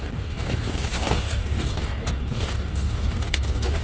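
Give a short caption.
A steady low outdoor rumble with faint scattered rustles and clicks as a fabric bib is pulled on and adjusted.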